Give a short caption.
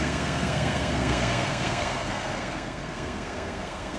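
Scania fire engine's diesel engine running as the truck drives past, with road traffic.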